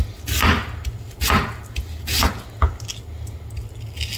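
Chef's knife slicing a peeled onion thinly on a wooden cutting board: four or five separate knocks of the blade reaching the board, about a second apart.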